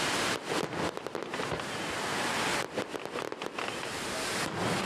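Aerial fireworks exploding over the lake: a few bangs, then rapid runs of sharp reports about a second in and again about three seconds in, and one more bang near the end, over a steady background hiss.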